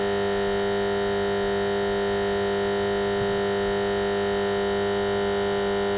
Poznan, Strozynskiego street - electric box
an electric box buzzing angrily through the night.